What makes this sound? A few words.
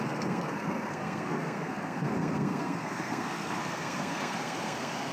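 rain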